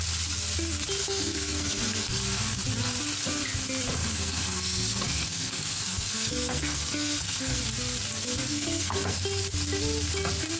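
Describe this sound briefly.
Split peas, minced meat and onion frying in oil with tomato paste in a nonstick pan, sizzling steadily while being stirred with a spatula, with a few sharp clicks of the spatula against the pan.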